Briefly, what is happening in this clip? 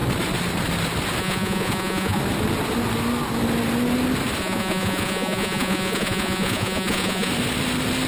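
Race car engine running at speed around a circuit, its pitch rising and falling, under a steady rush of wind noise on the microphone.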